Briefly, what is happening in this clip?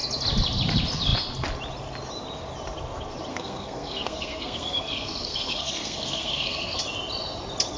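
Wild birds chirping and calling on and off in woodland, over a steady low background hum.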